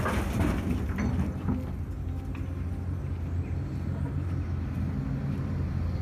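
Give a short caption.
Hydraulic excavator working a demolition.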